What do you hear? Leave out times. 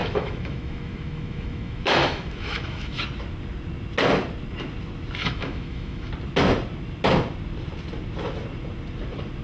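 Sharp single knocks on stone-look cladding panels as they are fitted and fixed along the bottom of a wall.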